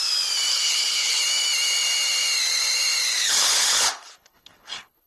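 Cordless drill running at a steady high whine for about four seconds, drilling into the brake's metal rail, turning rougher for a moment before it stops suddenly; a few light clicks follow.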